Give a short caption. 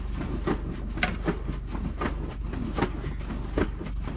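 Small clicks, taps and scrapes of metal skewers and a knife against a metal tray as sheep liver and offal are cut and threaded onto skewers, over a steady low background rumble.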